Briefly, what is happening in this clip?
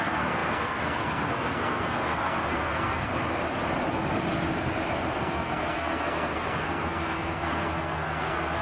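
Twin rear-mounted jet engines of a Gulfstream business jet on landing approach: a steady rush with an engine hum underneath.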